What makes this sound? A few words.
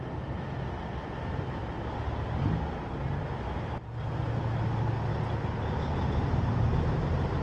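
semi truck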